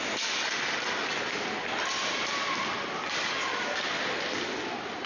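Ice hockey play on a rink: several hissing scrapes of skate blades on the ice, with thuds and taps of sticks and puck.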